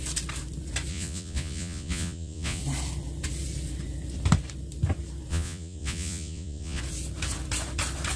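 Wood fire crackling in an open wood stove: irregular pops and snaps over a steady low hum, with one louder knock about four and a half seconds in.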